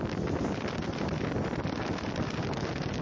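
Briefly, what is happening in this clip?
Wind buffeting the microphone over a steady rumble with many small rattling clicks, as from wheels rolling over brick paving while moving.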